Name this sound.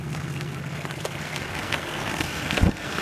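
hoverboard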